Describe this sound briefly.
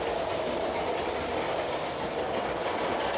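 Vintage tinplate 0 gauge toy train running on tinplate track: a steady metallic clatter of wheels over the rails, with fine rapid clicks.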